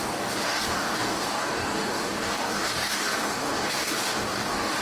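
Plastic biohazard bag crinkling and rustling as it is handled with heavy rubber gloves, in a few short bursts, the loudest about three and four seconds in, over a steady background hiss.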